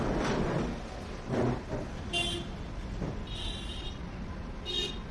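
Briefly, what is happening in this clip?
Steady background road-traffic rumble.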